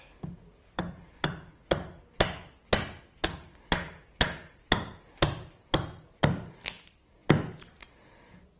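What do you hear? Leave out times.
Carving axe chopping into a green alder spoon blank held on a wooden chopping block.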